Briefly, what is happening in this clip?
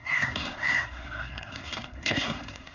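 A crow cawing.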